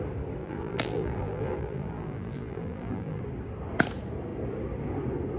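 Two sharp heel clicks from a Tomb Guard's metal-plated drill shoes, about three seconds apart, the second louder, over a steady outdoor background hum.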